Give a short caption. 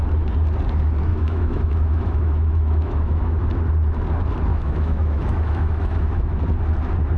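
Steady, loud wind noise on a bike-mounted action camera's microphone, mixed with car traffic on the road lanes alongside.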